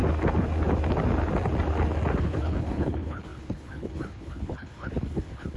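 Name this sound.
waterfowl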